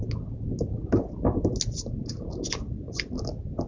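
Origami paper crinkling and rustling faintly as it is folded and creased by hand, in short irregular crackles.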